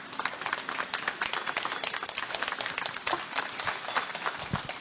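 A small group of people applauding by hand, many overlapping claps that thin out to a few near the end.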